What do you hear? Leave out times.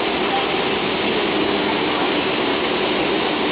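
JR Freight EF510 electric locomotive rolling slowly through the rail yard: a steady train running noise, with a thin, steady high tone throughout.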